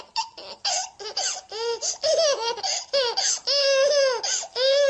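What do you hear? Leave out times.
A baby laughing hard.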